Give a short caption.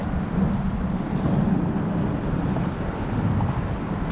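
Steady low rumble of wind buffeting the microphone, over water moving around the boat.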